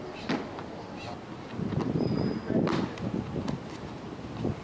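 A few sharp slaps and thuds, one about half a second in and the loudest near three seconds in, with scuffing between them: parkour runners' feet landing and pushing off on stone pavement.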